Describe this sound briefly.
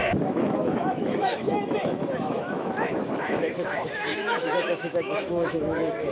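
Several people's voices calling out and chattering across an outdoor football pitch, the words indistinct.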